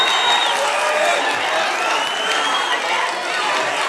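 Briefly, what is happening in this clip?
Arena crowd shouting during ground fighting in an MMA bout, with high drawn-out calls over the noise.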